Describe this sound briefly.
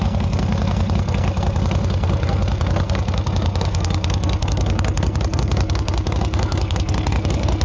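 A V-twin motorcycle engine idling steadily, its exhaust pulses even and unbroken throughout.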